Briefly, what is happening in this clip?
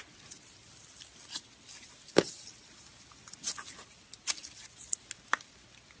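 Hands working dark red slime covered in gold foil.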